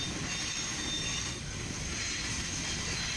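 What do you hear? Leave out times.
Double-stack container well cars rolling past with a steady low rumble, their steel wheels squealing against the rail from wheel-on-rail friction.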